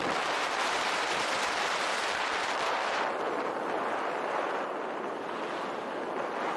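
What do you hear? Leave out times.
Freefall wind rushing over the microphone during a sit-fly skydive.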